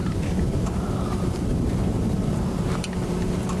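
Wind buffeting the microphone: a loud, rumbling rush with a faint steady hum beneath it.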